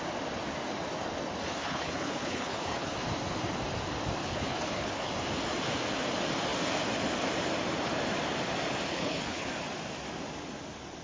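Small waves breaking on a sandy beach, a steady wash of surf that grows louder through the middle and eases off near the end, with wind buffeting the microphone.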